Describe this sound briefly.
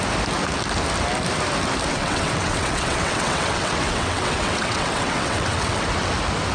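Small waves breaking and washing up a sandy beach, a steady hiss of surf.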